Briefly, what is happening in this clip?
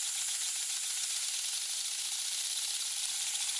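Small homemade aluminium-and-steel steam engine running fast on compressed air. Its piston and crank make a rapid, even mechanical clatter over a steady hiss of air.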